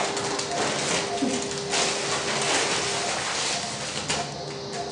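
Electrosurgical unit's steady activation tone sounding while the cautery pencil cuts through abdominal wall muscle, with a crackling hiss of tissue being burned; the tone breaks off for about a second past the three-second mark, then starts again. Short higher beeps repeat about every half second, typical of a patient monitor's pulse tone.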